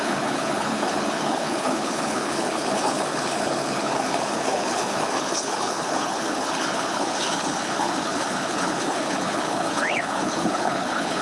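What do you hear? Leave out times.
Engine of a 1947 vintage farm tractor running steadily under load as it drags a weight-transfer pulling sled.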